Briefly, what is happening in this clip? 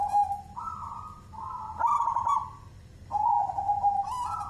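Zebra dove cooing.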